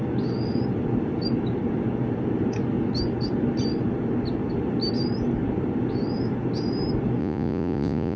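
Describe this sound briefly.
Killdeer chicks peeping: repeated short, high, thin peeps, each sliding upward, over a steady low hum.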